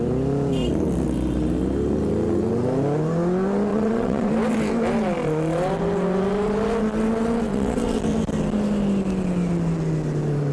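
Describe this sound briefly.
Benelli 600i's inline-four engine heard from the saddle while riding in traffic. It revs up and down with the throttle.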